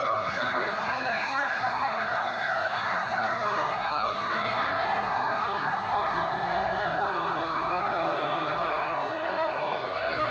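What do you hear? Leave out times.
Several fire engine sirens wailing together, out of step. Each wail climbs quickly in pitch.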